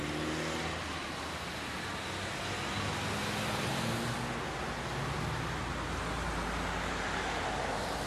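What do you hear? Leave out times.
Street traffic ambience.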